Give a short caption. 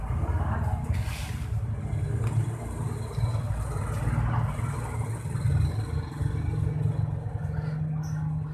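Steady low rumble of background noise.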